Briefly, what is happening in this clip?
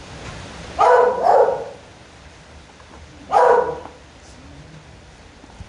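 Dog barking.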